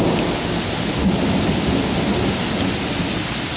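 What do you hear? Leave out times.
Steady rain falling.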